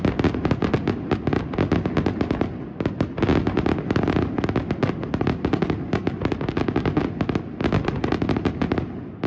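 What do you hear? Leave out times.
Aerial fireworks display firing a dense barrage.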